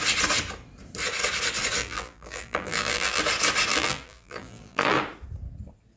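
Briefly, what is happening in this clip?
Hand wire brush scrubbing old gasket residue off a metal master cylinder lid, in rapid back-and-forth strokes.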